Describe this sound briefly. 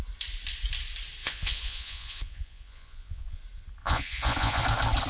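Airsoft electric guns firing.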